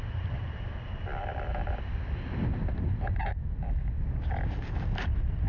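Wind rushing over the microphone of a paraglider's camera in flight: a steady low rumble, with a few short crackles in the second half.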